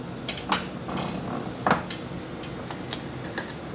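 Spice jars and their lids being handled on a kitchen counter: about half a dozen sharp clicks and knocks, one near the end with a brief glassy ring, over a steady low hum.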